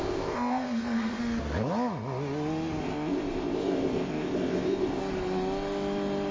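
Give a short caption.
Kawasaki Ninja sportbike engine revving under stunt riding.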